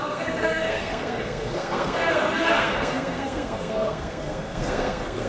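Indistinct voices of several people talking and calling out in a large hall, none of them close; it is a low background murmur rather than one clear speaker.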